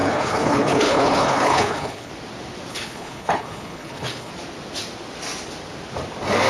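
Model railway train running on its track: a rumbling motor and wheel noise that fades about one and a half seconds in, then a few light clicks, and the rumble returns loudly near the end as a train passes again.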